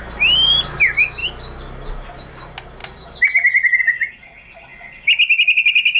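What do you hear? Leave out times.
White-rumped shama (murai batu) singing loudly: fast, varied whistled phrases broken by short pauses.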